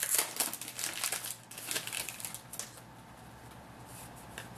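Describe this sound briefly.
Trading cards and foil pack wrappers being handled: bursts of crisp flicking, clicking and crinkling as cards are sleeved and sorted.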